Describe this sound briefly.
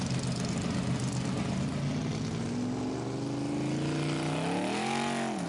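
A loud car engine pulls away and revs up.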